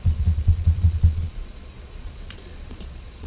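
Computer keyboard being typed on: a quick run of about eight dull thuds, then a few light clicks near the end.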